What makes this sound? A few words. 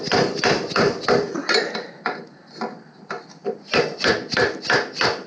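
wrench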